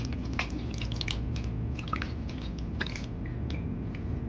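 Hands rubbing and sloshing tomatoes in a stainless steel bowl of water: faint, irregular small splashes and wet squishes.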